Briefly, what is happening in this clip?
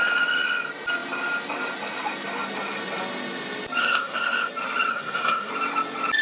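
Metal lathe cutting a steel shaft with a carbide tool.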